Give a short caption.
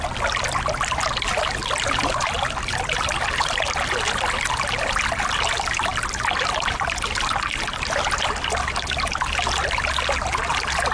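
A small stream splashing down a little cascade over rocks into a pool, a steady, busy trickle with fine splashes.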